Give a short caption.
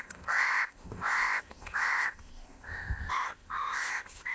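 A flock of house crows cawing, harsh calls following close on one another, several birds overlapping.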